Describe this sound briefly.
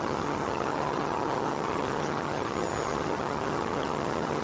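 Steady, quiet outdoor background noise, with a few faint, short, high chirps scattered through it.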